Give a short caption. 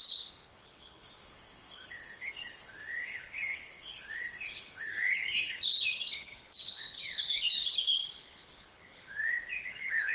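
Birds chirping and singing in bouts of quick high notes, with short quieter lulls between bouts.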